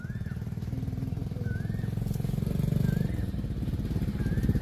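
A small engine running steadily, a low pulsing rumble, while a bird repeats a short rising-and-falling whistle about every second and a half.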